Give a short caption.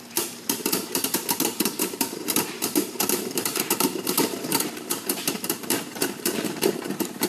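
Two Beyblade Burst spinning tops whirring in a plastic stadium and clashing again and again, with sharp plastic-and-metal clacks coming in quick irregular runs.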